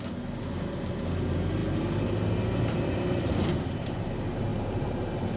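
Bus engine and road noise heard from inside the moving bus, growing louder about a second in.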